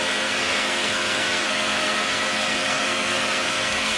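Engine and propeller of a Challenger light-sport airplane running steadily in flight: a loud, even drone with a steady hiss of rushing air.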